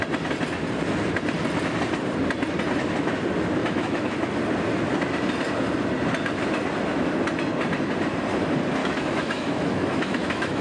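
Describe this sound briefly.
Freight cars of a fast-moving Norfolk Southern mixed freight train rolling past, steel wheels clicking steadily over the rail joints in a continuous rumble.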